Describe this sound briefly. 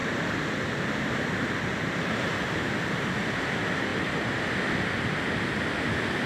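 Steady roar of sea surf, an even wash of noise with no breaks or changes.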